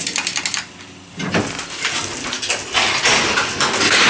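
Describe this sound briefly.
Schindler elevator doors working at a floor stop.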